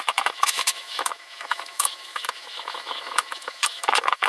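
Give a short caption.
Quick metallic clicks and clinks of a Winchester 1886 lever-action rifle's steel parts, pins and tools being handled on a wooden bench as the rifle is taken apart.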